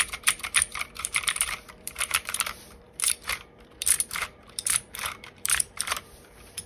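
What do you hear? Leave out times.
Typing on a PICTEK 60% wireless mechanical keyboard with clone blue switches.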